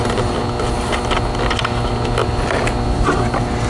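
A few faint, short clicks and handling noises as a power cable connector is fitted into the back of a Lowrance Elite Ti fish finder.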